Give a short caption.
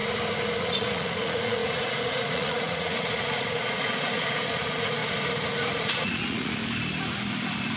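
Cotton candy machine running, its motor and spinner head giving a steady mechanical hum.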